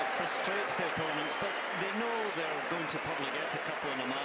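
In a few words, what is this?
crowd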